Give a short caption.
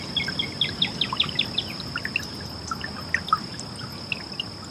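Riverside nature ambience: birds calling in short rapid trills over a steady high insect drone.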